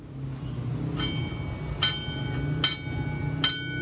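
Railway level-crossing warning bell striking four times, about one strike every 0.8 s, each strike ringing on, over a low rumble that grows louder in the first second.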